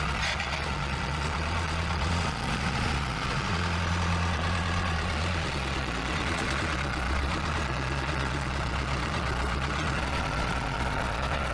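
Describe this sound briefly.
Diesel engine of a truck-mounted forklift running.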